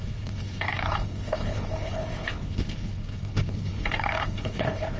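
Rotary telephone dial being dialled, two digits: each time a short ratcheting wind-up, then a whirring return that ends in a click.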